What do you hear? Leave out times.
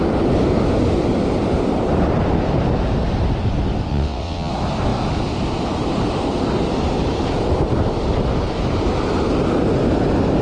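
Ocean surf breaking and washing up the sand in a steady loud rush, with wind buffeting the microphone.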